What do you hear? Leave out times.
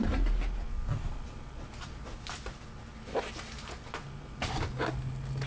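Cleaning vinegar sloshing and dripping in a plastic tub as a rusty hand saw is laid in to soak.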